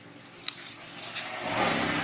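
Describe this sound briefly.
A motor vehicle running nearby.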